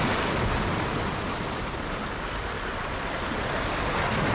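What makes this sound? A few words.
ocean waves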